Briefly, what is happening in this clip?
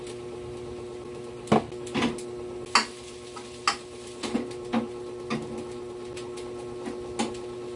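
Cookware being handled over a stove.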